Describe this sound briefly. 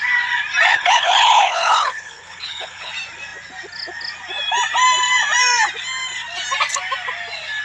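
Several Sweater-line gamecocks crowing in the yard, one call after another and often overlapping.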